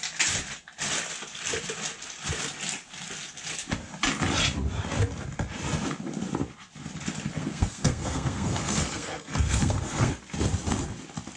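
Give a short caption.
Someone rummaging through a backpack by hand.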